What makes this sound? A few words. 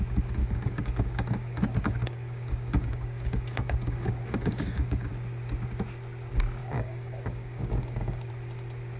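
keyboard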